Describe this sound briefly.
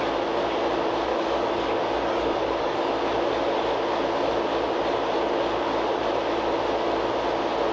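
Steady, loud mechanical drone with a low hum running through it, unchanging throughout.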